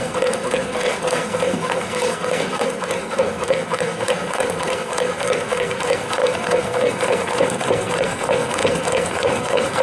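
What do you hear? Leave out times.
Homemade Stirling engine running on a wood stove, spinning its fan and magnet-and-coil alternators. It makes a rapid, even mechanical clatter over a steady hum.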